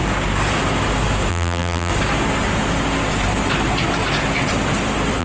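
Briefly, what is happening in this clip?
Hyundai H940C backhoe loader's diesel engine running steadily close by, with a few scattered knocks and clatters as its bucket breaks up concrete walls and debris.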